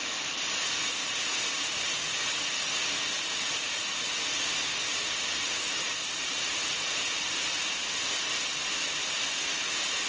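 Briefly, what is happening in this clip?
A steady, even hiss.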